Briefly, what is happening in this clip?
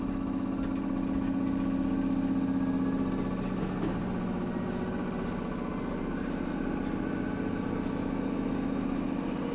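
Tobu 10000 series electric train running, heard from on board: a steady hum and rumble of the running gear on the rails.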